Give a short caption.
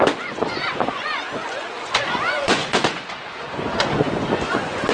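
Aerial firework shells bursting overhead.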